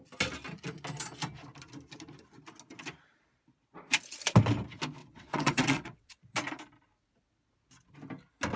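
Aluminium straps being handled and laid in a plastic kayak hull: metal clattering and scraping against the plastic, with scattered knocks. The loudest thump comes about four and a half seconds in.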